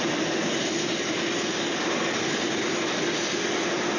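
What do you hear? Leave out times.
Jet airliner engines running steadily: an even rushing noise with a thin, high whine on top.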